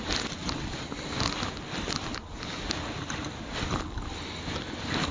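Irregular rustling and crackling handling noise close to the microphone: a fly angler's jacket and fly line being handled as the line is gathered in for the next cast.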